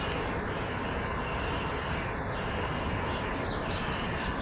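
Small birds chirping faintly: many short, quick falling calls over a steady outdoor hiss.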